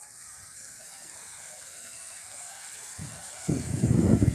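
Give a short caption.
Surf washing steadily on the shore.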